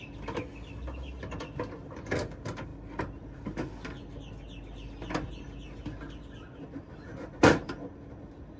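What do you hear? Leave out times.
A steady machine hum, with many scattered sharp clicks and knocks over it.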